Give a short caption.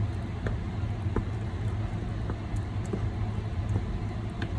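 Wooden spoon stirring black beans and chopped vegetables in a saucepan, with a few light clicks, over a steady low hum and hiss.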